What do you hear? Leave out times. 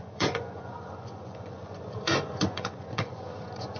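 A few scattered small clicks and taps of a wire being fitted into the terminals of an electrical contactor, two of them louder than the rest.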